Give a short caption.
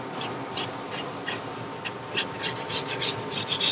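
Pencil strokes scratching across a Ram Board paper template as lines are drawn on it by hand.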